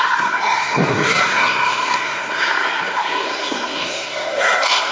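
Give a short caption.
Children's voices calling and chattering in a large gym hall, over thuds of hands and feet on the floor and mats as they crawl and run.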